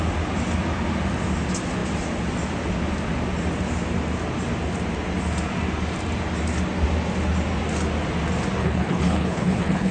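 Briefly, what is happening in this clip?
Steady city street traffic noise: a continuous low rumble of road vehicles running.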